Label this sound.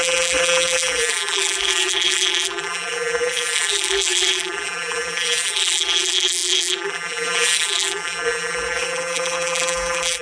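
angle grinder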